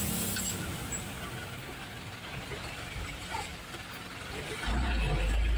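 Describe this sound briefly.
Truck engine and cab noise heard from inside the cab on a rough dirt road.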